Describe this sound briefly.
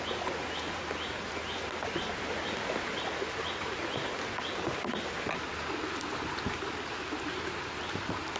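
Outdoor ambience by floodwater: a steady background hiss.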